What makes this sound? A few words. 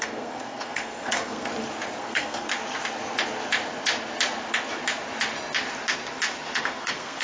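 ticking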